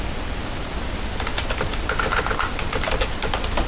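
Typing on a computer keyboard: a quick run of keystrokes starting about one and a half seconds in, as a short terminal command is entered, over a steady low background hum.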